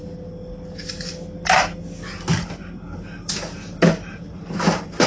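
Objects clacking and knocking as they are handled and set down while a drawer is being tidied: about half a dozen sharp clacks over a few seconds, the loudest about three-quarters of the way through.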